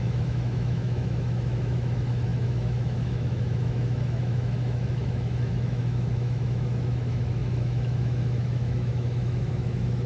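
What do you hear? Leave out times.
Cessna 402's twin turbocharged six-cylinder piston engines and propellers droning steadily in cruise descent, heard from inside the cockpit.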